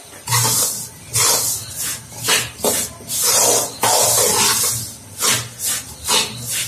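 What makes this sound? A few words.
spoon scraping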